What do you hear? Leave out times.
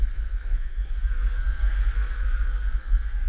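Wind buffeting a helmet-mounted GoPro Hero3 Black as the skier moves downhill, a steady low rumble, with the hiss of skis sliding over groomed snow.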